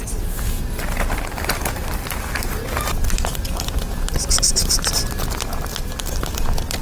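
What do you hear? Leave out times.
Plastic bag of dry cat food crinkling as it is handled, and kibble shaken out onto a flat board, giving scattered small clicks and rattles.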